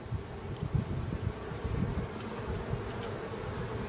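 Honeybees buzzing around an opened observation hive: a steady hum, with single bees droning close past, their pitch rising and falling.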